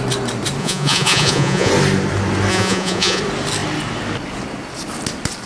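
Small dried red chili peppers shaken from a little glass jar, ticking and rattling onto a stainless steel tray: a quick run of light clicks, then a few single ticks.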